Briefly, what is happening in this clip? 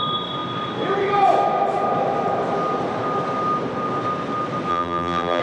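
Indoor ice rink ambience: a steady mechanical hum with one constant high tone, over muffled children's voices and held calls.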